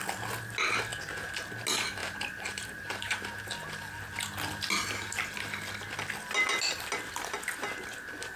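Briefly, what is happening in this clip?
Metal spoons clinking and scraping on ceramic plates as people eat, a few sharp clinks scattered through.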